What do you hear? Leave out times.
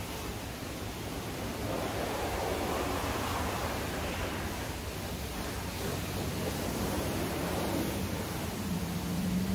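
Steady hiss of water spraying on a camper van in a car wash.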